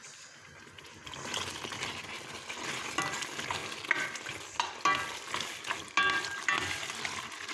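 A spatula stirring penne through a thick, bubbling cream sauce in a stainless steel pot, starting about one and a half seconds in. Over the sizzle come a series of sharp scrapes of the spatula against the pot in the second half.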